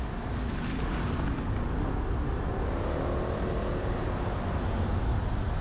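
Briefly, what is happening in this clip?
A car driving along a road: steady low engine and tyre rumble, with a few brief swells of hiss and some slow rises and falls in pitch.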